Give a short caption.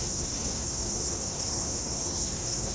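A steady high-pitched chorus of insects chirring.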